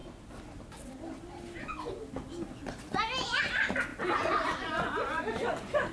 Recorded with a Zoom H4N while sitting in Yannian hutong, on the national day of 2019, while most of the center of Beijing was locked down.